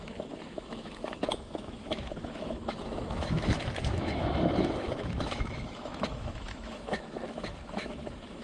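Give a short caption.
Mountain bike ridden over a dirt trail: tyres rolling over the ground and the bike rattling over bumps, with frequent clicks and knocks.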